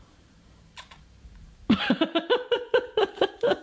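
A person laughing in a quick run of short, high-pitched bursts, starting about halfway through after a quiet pause.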